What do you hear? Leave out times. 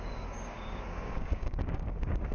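2003 Rheem Classic 1.5-ton heat pump outdoor unit running in heat mode: steady hum of the compressor and condenser fan.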